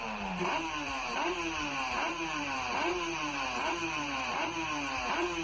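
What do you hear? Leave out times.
Yamaha TZ750 inline-four two-stroke racing engine being blipped by hand. After a brief held rev.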